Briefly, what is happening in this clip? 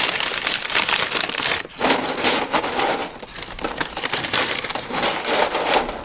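Metal tongs scooping and tossing french fries in a stainless steel tray: a dense, irregular crisp rustle with many small clicks of metal on metal.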